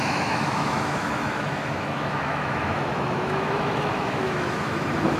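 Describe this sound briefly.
City street traffic: a steady wash of road noise from cars.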